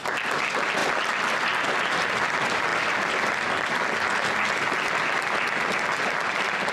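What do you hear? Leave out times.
Audience applauding.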